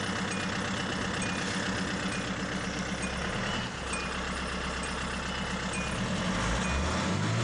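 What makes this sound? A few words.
truck engine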